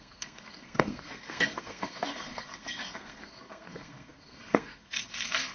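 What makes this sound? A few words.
cricket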